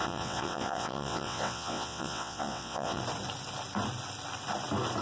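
Wooden spatula scraping and knocking against the pot while stirring a thick chili-powder masala frying in oil, a run of irregular small clicks with a few sharper knocks about one, three and four seconds in.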